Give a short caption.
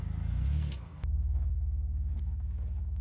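Jeep Wrangler engines working up a rocky, muddy trail, revving up and easing off over and over.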